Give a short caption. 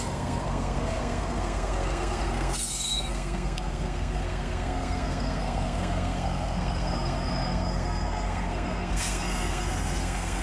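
A GO Transit push-pull train of bilevel coaches rolling slowly past, a steady rumble of wheels on rail with thin high-pitched wheel squeal in the first part.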